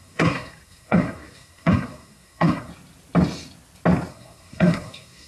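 Hammer blows on a stucco wall, about eight evenly paced strikes, roughly one every three-quarters of a second, each a sharp knock that dies away quickly. The wall is being broken open to reach a beehive inside it.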